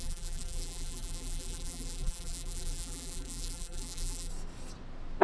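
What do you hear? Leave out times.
Hand rubbing along a steel sword blade, a steady scraping rub.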